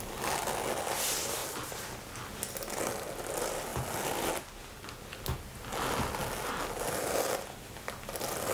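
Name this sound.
leather jacket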